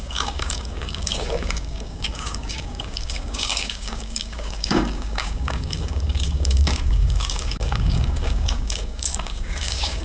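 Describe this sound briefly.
Crunching bites and chewing into crispy batter-fried chicken legs, with sharp crackles of the fried crust.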